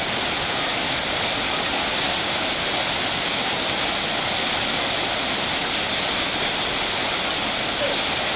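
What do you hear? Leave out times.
Rushing mountain stream.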